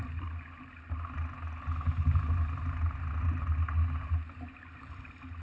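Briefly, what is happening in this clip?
Water rushing and splashing along the hull of a Farr 40 racing yacht under sail, over a steady low rumble, swelling in four loud surges as it meets the waves, with a few sharp knocks in between.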